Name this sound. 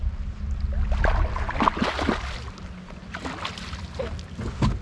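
trolling motor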